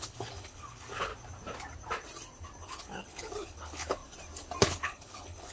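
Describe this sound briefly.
Broiler chickens clucking, with scattered light clicks and knocks through it.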